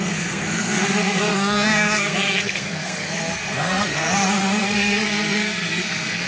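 Motocross bike engines running at high revs, with a buzzing note. The revs climb sharply twice, about one and a half seconds in and again about three and a half seconds in.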